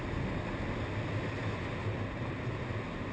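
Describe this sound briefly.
Wind rushing over the microphone of a Honda CBR125R motorcycle riding at speed, with its single-cylinder four-stroke engine running underneath.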